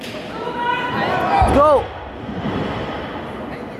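Voices echoing in a large gym hall, loudest in the first two seconds, with a low thud about one and a half seconds in, then a steady hall murmur.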